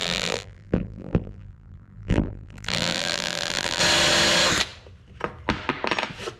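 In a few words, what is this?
drill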